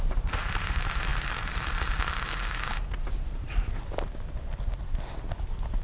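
A loud rustling noise of about two and a half seconds near the start, then small clicks as a bite of red velvet brownie is taken and chewed, close to a lapel microphone.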